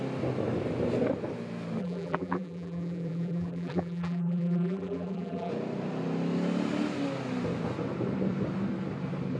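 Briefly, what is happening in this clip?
Vauxhall Monaro's V8 engine and exhaust heard from inside the cabin, pulling up through the gears several times, each time rising in pitch and dropping back at the shift.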